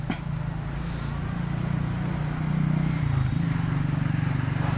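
Steady low hum of an engine running, its pitch shifting slightly about three seconds in, with a single sharp click just after the start.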